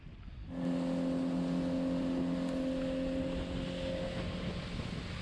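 Boat engine running at a steady high speed with the boat under way, under a loud rush of wind and water. It starts suddenly about half a second in.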